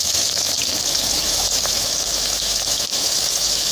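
Sliced onions frying in hot oil in an aluminium karahi: a steady sizzle with scattered small pops, easing off slightly over the seconds after they go in.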